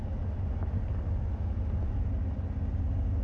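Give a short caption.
2019 Ram 1500 Rebel pickup driving slowly on an off-road trail, its engine and drivetrain giving a steady low rumble.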